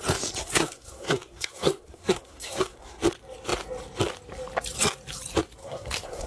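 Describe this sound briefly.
Close-miked chewing of crushed ice.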